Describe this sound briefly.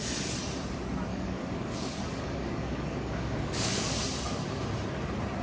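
Passenger train rumbling steadily.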